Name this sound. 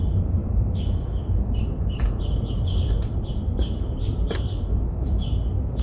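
bird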